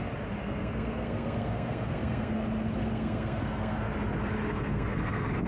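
A vehicle engine running steadily with a constant low hum, under heavy low rumbling from wind on the microphone.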